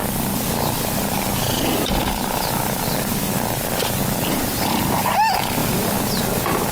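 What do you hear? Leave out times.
Cats purring steadily as they are petted.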